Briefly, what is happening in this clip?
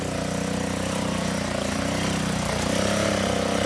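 Riding lawn mower's engine running as it churns through deep mud, its pitch sagging and recovering several times as the load comes and goes.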